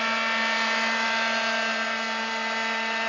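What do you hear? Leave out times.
Petrol-engined radio-controlled scale model of a Robinson R22 helicopter hovering, its engine and rotors running in a steady high-pitched whine with many overtones.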